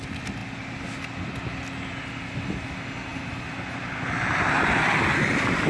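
Flatbed tow truck running with its hydraulic bed in operation: a steady low engine drone with a constant hum, and a hissing rush for about two seconds midway.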